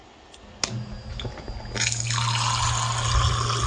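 A push button clicks about a second in, and a small 12-volt water pump starts humming steadily. About two seconds in, water begins spraying from the homemade PVC faucet's drilled head into a glass.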